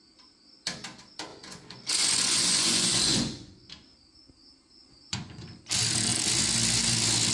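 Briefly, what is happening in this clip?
WorkPro 3/8-inch drive cordless ratchet running in bursts, driving screws into a sheet-metal tool chest.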